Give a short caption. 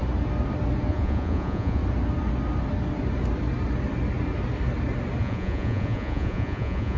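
Steady low rumble of a dredger's engines and machinery, heard from its deck with a few faint steady tones above the rumble, as the ship is brought alongside a jetty.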